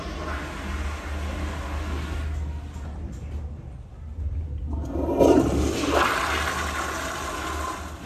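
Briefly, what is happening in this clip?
Tankless Toto commercial toilet flushing.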